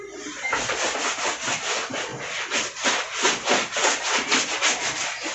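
Cloth rubbed quickly back and forth across a chalkboard, erasing chalk, at about five strokes a second.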